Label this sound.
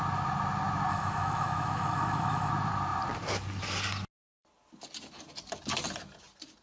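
caracal kitten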